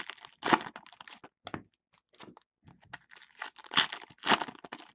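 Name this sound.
card pack wrapper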